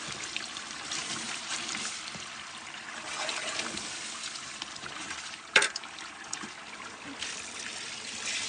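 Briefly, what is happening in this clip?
Metal spoon and ladle clinking and scraping against a large aluminium cooking pot and a steel bowl while froth is skimmed off a stew.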